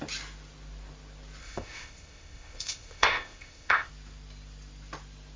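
Chef's knife knocking on a wooden cutting board as a fried sausage is cut into slices, with sharp knocks at irregular intervals. Metal tongs and a ceramic plate clatter on the board, the loudest knock about three seconds in.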